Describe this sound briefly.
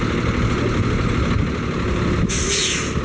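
Medium-duty delivery truck's engine idling.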